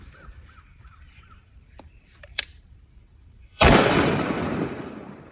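One rifle shot from a DPMS AR-15 firing a 5.56 green-tip round, nearly four seconds in, sharp and loud, followed by an echo that fades over about a second and a half. A sharp click comes just over a second before the shot.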